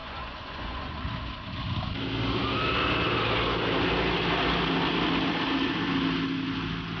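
Concrete mixer truck running with its drum turning as concrete is discharged down the chute: a steady engine hum that becomes louder and more even about one and a half seconds in, with a noisy hiss over it.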